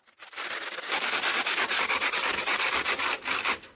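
Hand saw rasping through a block of corrugated PVC cooling-tower fill with quick back-and-forth strokes, loudest from about a second in and stopping shortly before the end as the cut piece comes free.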